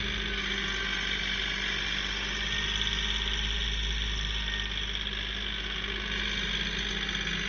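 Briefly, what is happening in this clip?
Kioti CK3510 tractor's three-cylinder diesel engine running steadily while it pushes snow.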